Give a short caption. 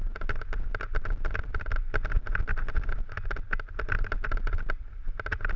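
Mountain bike ridden over a rough, stony dirt trail, heard from a helmet camera: a constant rumble of wind on the microphone, a dense clatter of knocks as the bike jolts over stones, and a steady high whir.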